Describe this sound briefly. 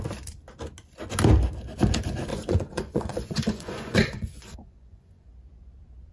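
A cardboard delivery box being opened by hand, with packing tape tearing and cardboard flaps crinkling and knocking in an irregular run of sharp clicks.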